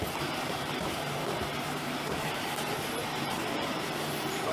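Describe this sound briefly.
Indistinct voices in a large room over a steady low hum.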